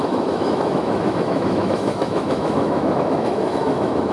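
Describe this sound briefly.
Freight train cars rolling steadily past, a loud continuous rumble of steel wheels running on the rails.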